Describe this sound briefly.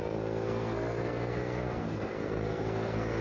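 Suzuki GSX-S150's single-cylinder four-stroke engine running at road speed, its pitch rising and falling repeatedly with a few brief dips.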